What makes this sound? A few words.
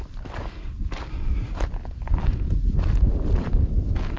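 footsteps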